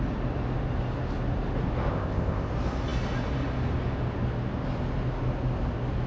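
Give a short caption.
Diesel semi-truck engine idling: a steady low drone.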